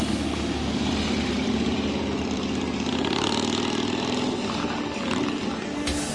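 Motorcycle engine held at high revs during a burnout, the rear tyre spinning against the pavement.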